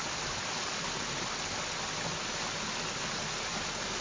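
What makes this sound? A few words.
stream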